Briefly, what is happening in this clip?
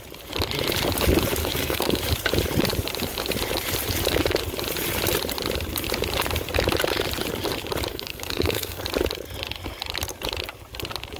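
A mountain bike being ridden over rough ground: tyres grinding on the trail surface, with many short clicks and rattles from the bike. The noise is dense and uneven.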